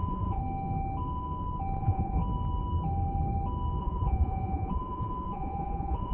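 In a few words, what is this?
cat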